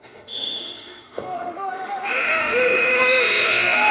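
Gym scoreboard buzzer sounding loud and steady from about two seconds in, over spectators' shouting voices; the buzzer marks the end of a wrestling period. A brief high tone sounds about half a second in.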